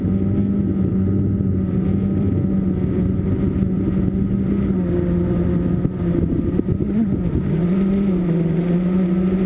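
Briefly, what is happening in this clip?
Blade 350 QX quadcopter's four electric motors and propellers humming steadily in flight, heard from the onboard camera.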